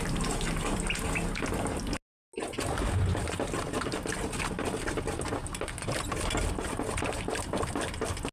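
Thick, bubbling soft soap paste being stirred hard with a wooden spoon in an aluminium pot: continuous wet squelching and irregular clicks of the spoon against the pot. This is soft homemade soap being re-cooked with added potash (lye) so that it will set. The sound breaks off twice into short silences.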